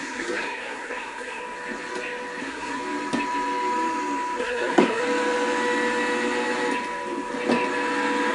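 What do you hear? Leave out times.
Small electric drive motors of an Arduino-controlled line-following robot whining as it drives and steers along the tape line, pitch rising and falling as it speeds up, slows and turns. A steady high-pitched whine runs underneath, and there are several sharp clicks along the way.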